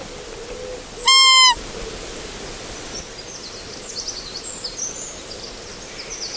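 A single high, clear call about one and a half seconds in, one short, slightly falling note with many overtones. A shorter, harsher call comes near the end, with faint high bird chirps in between.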